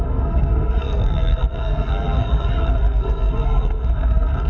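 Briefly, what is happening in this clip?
Steady wind rumble on the microphone of a handlebar-mounted GoPro as a road bike rolls along smooth asphalt, with the tyres' road noise underneath.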